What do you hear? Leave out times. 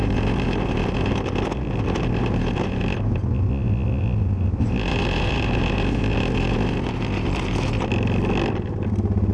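ATV engine running steadily as the quad is driven back up a hill.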